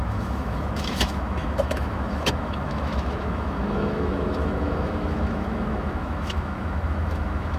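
Steady low rumble of a stationary car heard from inside its cabin, with a passing car going by about four seconds in and a few faint clicks.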